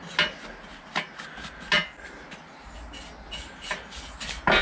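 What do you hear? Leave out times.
Paintbrush scrubbing and dabbing Hydrate 80 rust converter onto a rusty metal motorcycle exhaust heat shield: a quick, uneven run of short brush strokes, with a few louder clicks and knocks in between.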